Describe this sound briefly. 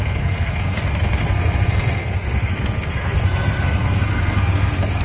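Steady low street-traffic noise.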